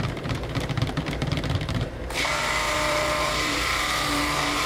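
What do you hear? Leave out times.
Stick blender motor running steadily in a pitcher of soap batter, blending the lye solution into the oils.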